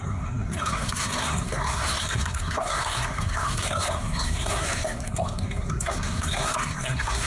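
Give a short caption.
Water splashing and dripping in a sink basin as hands wash a baby monkey, scooping and rubbing water over its fur: scattered irregular splashes over a steady low hum.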